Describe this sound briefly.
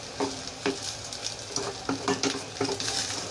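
Rice mixed with egg sizzling in hot oil in a small metal saucepan on a gas stove, while a wooden spatula scrapes and knocks against the pan as it is stirred.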